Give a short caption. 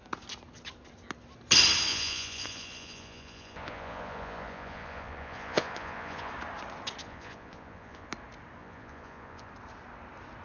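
Tennis ball being struck by rackets and bouncing on a hard court during rallies.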